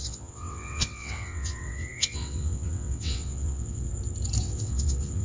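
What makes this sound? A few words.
scissors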